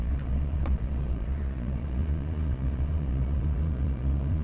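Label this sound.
ambient noise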